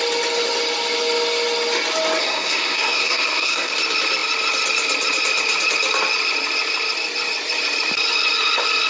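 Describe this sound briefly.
Band saw ripping lengthwise through a thick live-edge wooden slab: a steady high whine from the running blade with cutting noise, its strength rising and falling as the wood is fed through.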